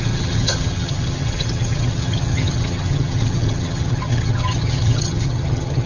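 Rinsed, wet rice being poured from a glass container into a hot pot, with water trickling and dribbling as it goes in, and one small click about half a second in.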